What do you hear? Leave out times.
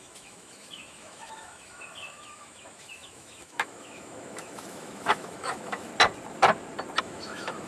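Handheld angle grinder with a sanding disc running against a sonokeling (rosewood) knife handle, a steady high hiss.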